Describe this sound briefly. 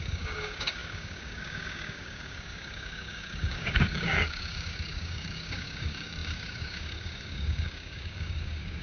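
Off-road Land Rover and Jeep 4x4s crawling slowly over a rutted forest dirt track, their engines running low and steady. Scattered sharp clicks and knocks come through.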